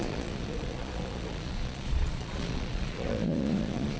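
Low rumbling room noise in a large gymnasium, with a brief faint voice near the end.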